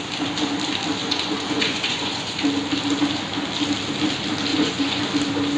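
Heavy rain falling steadily on a tiled courtyard, a dense patter of many small drops.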